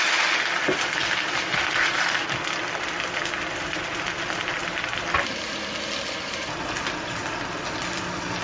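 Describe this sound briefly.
Chive pancake frying in oil in a pan: a steady sizzle with a few sharp taps of a wooden spatula.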